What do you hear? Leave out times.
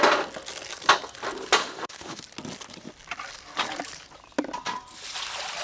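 Dry instant-noodle blocks dropped one by one into a stainless steel bowl, a handful of sharp knocks and crunches.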